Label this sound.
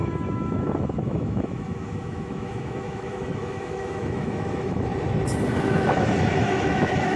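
train horn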